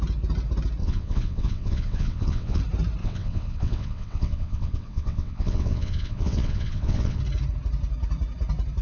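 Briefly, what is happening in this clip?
A 1990 Harley-Davidson Electra Glide Ultra Classic's carbureted Evolution V-twin running at idle, heard close up, soon after a hard start on an old battery.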